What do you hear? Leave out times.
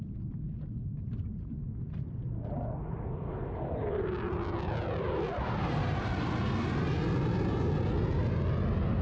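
Military jet aircraft, F-16s, flying past overhead.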